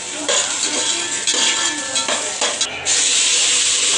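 Cashews frying in oil in an aluminium pot, a steel ladle scraping and clicking against the pot as they are stirred. About two and a half seconds in, a loud, steady sizzle starts as something moist is added to the hot oil.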